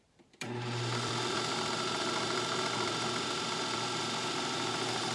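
Drill press switched on and running steadily, boring 3/8-inch holes through a laminated plywood block; the motor hum starts abruptly a little under half a second in.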